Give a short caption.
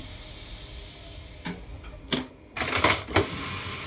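A stationary train letting off compressed air: a steady hiss that starts at once and slowly dies away.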